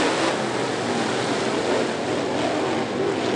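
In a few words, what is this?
race cars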